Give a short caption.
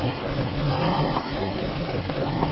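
Steady low electrical hum, like mains hum.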